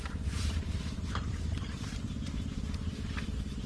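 A small engine running steadily at an even speed, with a few light knocks and rustles over it.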